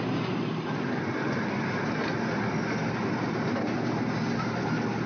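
Open passenger cars of a small park train rolling along the track: a steady rumble with a few short clanks.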